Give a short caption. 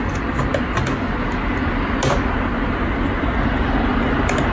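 Sharp plastic clicks, about six of them spread irregularly, from the bottom cover of a Lenovo Legion Y540 laptop being pressed and worked open with a plastic card, the cover's clips snapping.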